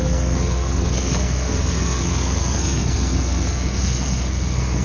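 A motorboat engine running steadily with a low hum, with wind on the microphone and water noise over it.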